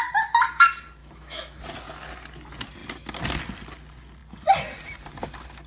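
Plastic trash bag rustling and crinkling as a dog noses through a kitchen trash can. It opens with a short, loud burst of voice, and a second brief voiced sound comes near the end.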